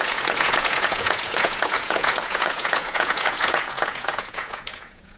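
Audience applauding. The clapping is dense at first, then thins out and dies away about five seconds in.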